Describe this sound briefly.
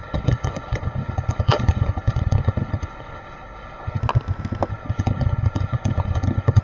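Typing on a computer keyboard in quick runs of keystrokes, with a few sharper, louder clicks in between. A faint steady high-pitched hum runs underneath.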